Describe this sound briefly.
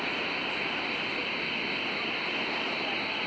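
Loud, steady rumble of a New York City Subway train moving through an underground station, with a steady high hiss over it.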